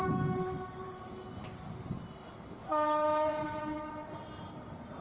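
A loud horn sounding in two long blasts: the first, already going, fades out about one and a half seconds in, and a second, lower-pitched blast starts about three seconds in and fades away over a second or so.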